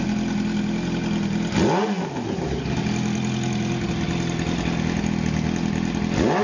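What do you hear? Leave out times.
2010 Yamaha YZF-R1's crossplane inline-four engine idling steadily, with four short throttle blips that rise and fall in pitch. The stable idle is one of the points given for the engine's good condition.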